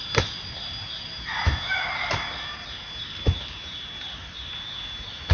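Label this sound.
digging tool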